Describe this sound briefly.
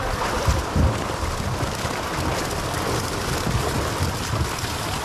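Dense, steady splashing of a packed mass of milkfish thrashing at the water's surface in a harvest net, like heavy rain, with scattered heavier splashes.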